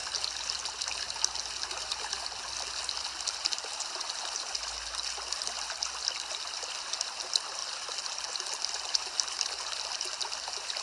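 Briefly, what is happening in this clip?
Soft rain falling steadily: an even hiss dotted with many small drop ticks.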